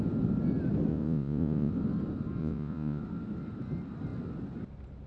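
Loud low rumble of wind buffeting the microphone, dropping off suddenly about four and a half seconds in.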